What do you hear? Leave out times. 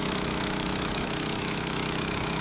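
Small petrol engines running steadily, a portable gas dewatering pump and a boat outboard, over water rushing past the hull and wind buffeting the microphone.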